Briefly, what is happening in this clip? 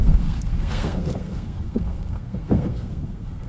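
Wind buffeting the microphone on a small boat at sea, with a steady low rumble.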